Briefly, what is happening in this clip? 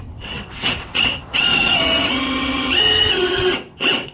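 Makita 18V cordless drill working its bit into a bifold door cill: a few short trigger bursts.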